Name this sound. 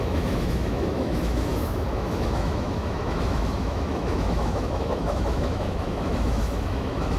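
train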